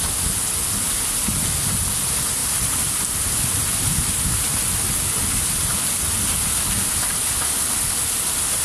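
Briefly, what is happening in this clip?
Heavy rain falling steadily on pavement, an even hiss that doesn't let up.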